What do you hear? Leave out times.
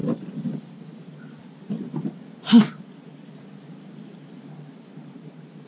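Small birds chirping in short, high calls that come in little runs of three or four.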